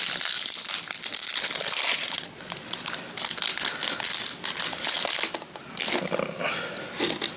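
Foil Yu-Gi-Oh! booster pack crinkling as it is torn open by hand, in bursts that grow fainter near the end.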